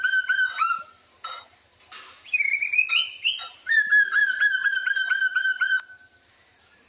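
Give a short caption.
A caged drongo singing: a few short notes.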